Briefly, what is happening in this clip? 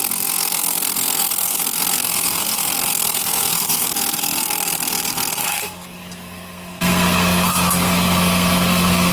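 Pneumatic air tool working on a semi truck lift axle's steering knuckle during a king pin replacement. It runs in several stretches broken by two short drops in level, and the last stretch is a steady hum with scattered light clicks.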